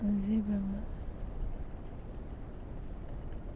tree crown poems, Piramida - snow, wind and umbrella